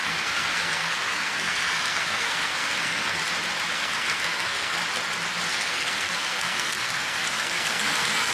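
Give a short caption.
HO scale model freight cars rolling past on the layout track.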